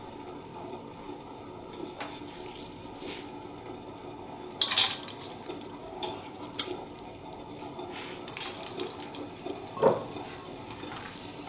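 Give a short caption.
Water at a rolling boil bubbling steadily in a stainless steel saucepan, with long metal chopsticks clinking and scraping against the pan as pieces of mirugai clam are blanched.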